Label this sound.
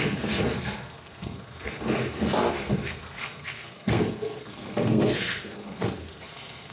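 hand saw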